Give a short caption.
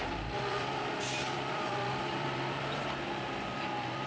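Ten-wheel dump truck's diesel engine running steadily under load with a low drone and a wavering whine, its tipper bed raised for dumping.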